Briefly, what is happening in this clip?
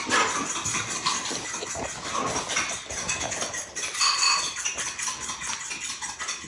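Metal spoon and ceramic dishes clinking and scraping.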